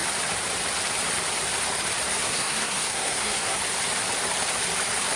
Soundscapes > Nature
This sound was captured in one of the rivers in Trevejo, Spain.